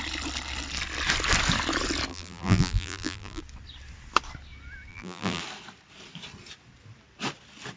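Water sprinkling from the rose of a small plastic watering can onto a seed tray, an even hiss for about three seconds, followed by a few scattered knocks and clicks.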